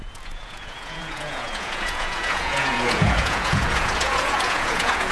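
Live audience applauding, many hands clapping, with a man's voice talking over the clapping.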